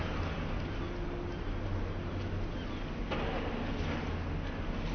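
Steady low rumble of heavy demolition machinery working on site, with wind noise on the microphone.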